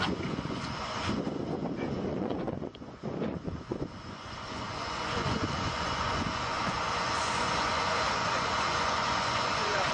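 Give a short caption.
Vehicle engines idling steadily, with indistinct voices over them.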